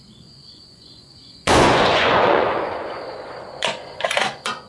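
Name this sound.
rifle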